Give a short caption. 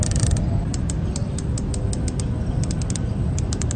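Elevation turret of a Discovery VT2 4-16x50 SFIR riflescope being turned by hand, its detents giving sharp clicks.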